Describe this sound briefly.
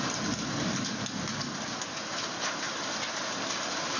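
Storm downpour of rain and hail pelting down steadily, a dense hiss of countless small impacts on surfaces.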